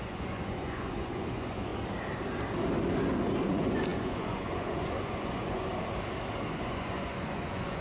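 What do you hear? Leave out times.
MTR C-Train electric metro train coming out of the tunnel with a rising rumble.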